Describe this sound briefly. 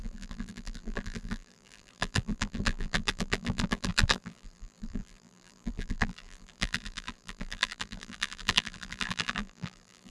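A hoe's metal blade chopping and scraping into a packed clay earth wall in rapid strokes, loose soil crumbling and pattering down.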